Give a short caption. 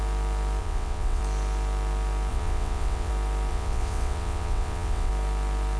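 Steady low electrical hum and hiss from the recording chain, with a few faint clicks now and then.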